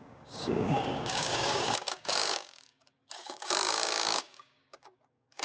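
Cordless impact driver running in several short bursts, the longest about half a second in, driving in the bolts that mount a run-dry seal reservoir on a pump.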